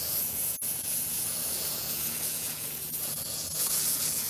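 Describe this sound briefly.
CryoIQ PRO cryo pen with a D3 tip spraying its cryogen gas onto a skin mass in a steady hiss, its gas cartridge running low.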